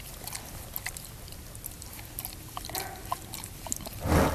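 A dog licking a person's face right at the microphone: soft wet licks and little smacking clicks. A louder, noisier stretch lasting under a second comes near the end.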